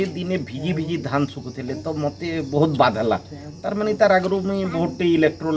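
A man speaking into a handheld microphone, answering an interviewer's questions.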